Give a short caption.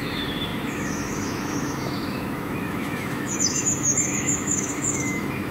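Small songbirds chirping and singing in scattered short phrases, over a faint steady low hum.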